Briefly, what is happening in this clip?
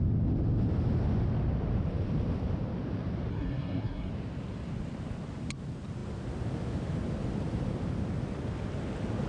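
Heavy ocean surf breaking close by and washing up the beach in foam, with wind buffeting the microphone.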